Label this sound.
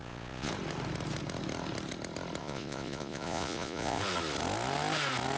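brush cutter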